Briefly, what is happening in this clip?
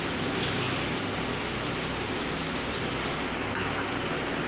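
Masala dosa sizzling in oil and butter on a hot tawa: a steady, even hiss.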